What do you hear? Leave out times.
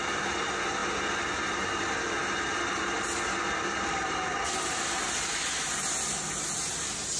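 DPM CNC bed mill running, with a steady mechanical whir and hiss from the spindle and drive.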